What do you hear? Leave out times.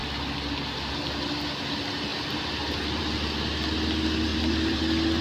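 Light diesel box truck engine pulling hard up a steep, wet climb.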